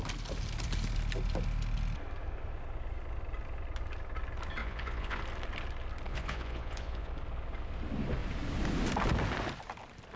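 A dead ash tree cracking and splintering as it goes over, then crashing to the ground about nine seconds in, the loudest sound. Before the fall a motor runs steadily underneath, with small cracks of wood.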